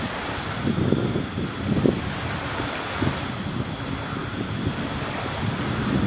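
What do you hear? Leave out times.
Night insects chirping.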